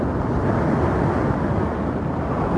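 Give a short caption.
Small waves breaking and washing up over a stony beach.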